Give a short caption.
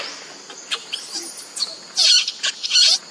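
Newborn macaque screaming: a run of shrill, high-pitched squeals.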